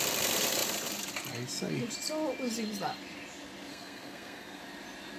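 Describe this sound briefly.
Vigorelli Robot electric sewing machine.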